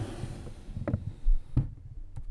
Sound effects > Objects / House appliances
Wooden Drawer 11
wooden, open, drawer